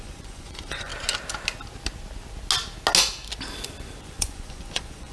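Clear plastic window insert being pried and pressed into the hard plastic body shell of an RC truck with a small screwdriver: light plastic ticks and scrapes, with two sharp snaps about half a second apart near the middle.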